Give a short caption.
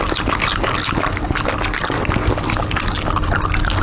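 Dogs licking, lapping and chewing wet, saucy food from bowls: a dense run of small wet clicks, smacks and slurps.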